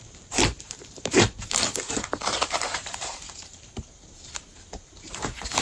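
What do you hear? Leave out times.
Hands squeezing, pressing and stretching a large mass of glossy slime, making irregular sticky clicks, crackles and pops in clusters with short quiet pauses between.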